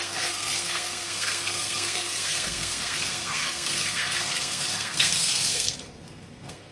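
Kitchen tap running onto hands and into a stainless steel sink as soapy hands are rinsed off; the water is shut off about five and a half seconds in.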